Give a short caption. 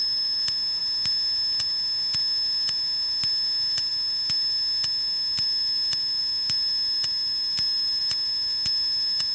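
Steady high-pitched electrical whine made of several fixed tones, as picked up on a cockpit radio and intercom audio feed between transmissions.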